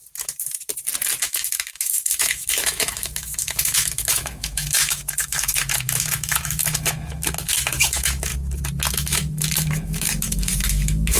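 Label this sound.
foil wrapper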